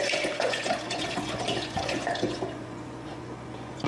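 Wine gurgling and splashing as it pours out of a glass bottle into a glass blender jar, dying down after a couple of seconds. A single sharp knock near the end.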